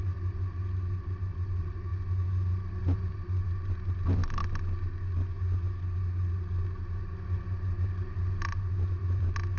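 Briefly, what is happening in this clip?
Steady low in-cabin drone of a Perodua Bezza at highway speed: its 1.3-litre 1NR-VE engine together with road noise from Kumho Ecsta V720 semi-slick tyres on a wet road.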